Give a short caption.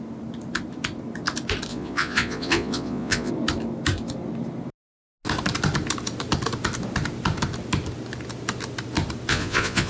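Typing on a computer keyboard: rapid, irregular key clicks in several stretches, broken by a few short silences.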